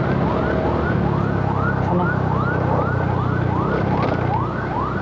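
Ambulance siren wailing in quick rising sweeps, about three a second, over a motorcycle's engine and road noise.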